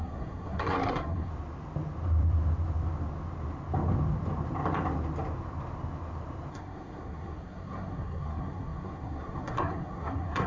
Yves Brunaud, Toulouse, France - metalic vibration 06
metal palisade moving by the action of the wind
Captation ZOOM H4n
Occitanie, France métropolitaine, France